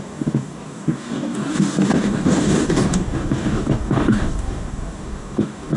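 Baseball caps and a cardboard box being handled: cardboard flaps and caps rustling and rubbing, loudest about two to three seconds in, with a string of sharp taps and knocks throughout.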